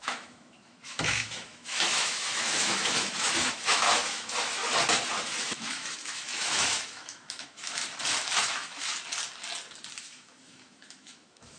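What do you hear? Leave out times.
Hands working salted napa cabbage leaves, with irregular crinkling and squishing.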